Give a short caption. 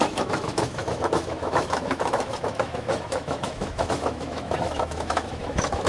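Continuous rattling clatter of rolling suitcase wheels over wooden footbridge planks and paving, with footsteps on the boards.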